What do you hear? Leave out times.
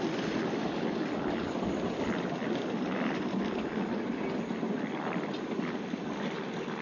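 Narrow-gauge steam train rolling past.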